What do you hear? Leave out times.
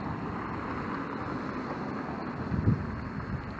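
Wind buffeting the microphone in gusts.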